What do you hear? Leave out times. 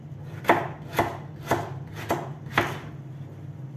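Kitchen knife chopping raw potato into small cubes on a plastic cutting board.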